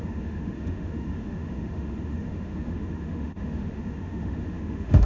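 A car's engine running, heard from inside the cabin as a steady low rumble. A single heavy thump comes near the end.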